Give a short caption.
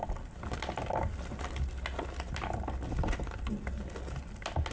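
Reformed gym chalk (magnesium carbonate) crushed and crumbled by hand: a dense run of dry crunches as the blocks break apart.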